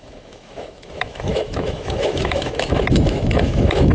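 Running footsteps on dirt and gravel from a body-worn camera, with sharp clicks and heavy low thumps about three to four times a second as gear jolts. They start about a second in and grow louder.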